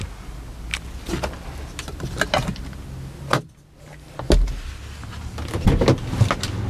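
Scattered clicks and knocks of a hand working a car's interior trim, first the sun visor and then the inside door handle, with a sharp knock about five and a half seconds in.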